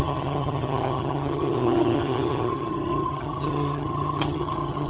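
Dirt bike engine running under way, opening up and rising in pitch near the middle, then easing back to a steadier pitch.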